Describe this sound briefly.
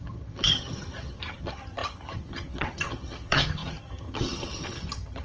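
A person chewing and eating beef bulalo and bone marrow, with scattered sharp clinks of cutlery against a bowl or plate, one ringing out briefly.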